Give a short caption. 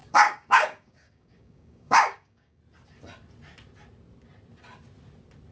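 Boston terrier puppy barking.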